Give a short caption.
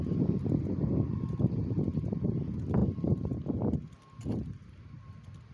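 Wind buffeting the phone's microphone in irregular gusts, a loud low rumble that rises and falls.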